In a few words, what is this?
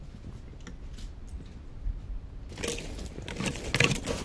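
footsteps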